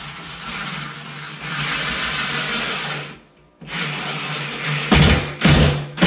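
Ryobi cordless drill-driver driving a screw into a closet shelf bracket. It runs steadily for about three and a half seconds, pauses briefly, runs again, then gives three short, loud bursts near the end as the screw is driven home.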